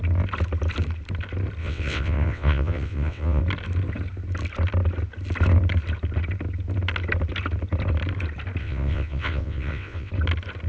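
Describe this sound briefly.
Wind buffeting the microphone of a camera on a kayak's bow as a steady low rumble, with water splashing and slapping irregularly against the kayak's hull on choppy lake water.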